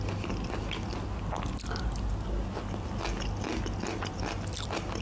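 Close-miked chewing of a sushi roll: soft, irregular wet mouth clicks and smacks, the sharpest about one and a half seconds in, over a low steady hum.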